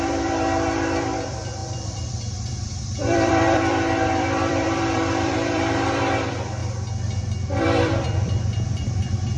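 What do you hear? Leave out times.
BNSF diesel locomotive's air horn blowing the grade-crossing signal: two long blasts, a short one.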